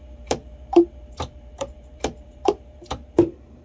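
Yamaha YTS-380 tenor saxophone keys being pressed shut one after another in a leak test, each pad closing on its tone hole with a hollow 'tong' pop, about two or three a second. The clean, even pops are a 'good sound': the freshly set pads are sealing well.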